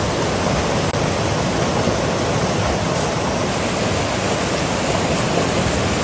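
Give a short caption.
Fast, silty mountain river rushing over stones.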